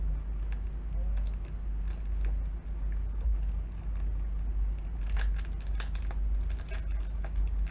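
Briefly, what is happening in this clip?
A small plastic sachet of paper gift tags being opened and the tags handled.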